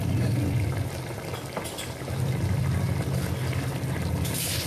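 A pot of chicken pieces in tomato-spice masala and water simmering steadily on the stove, with salt sprinkled in at the start. A short hiss comes near the end.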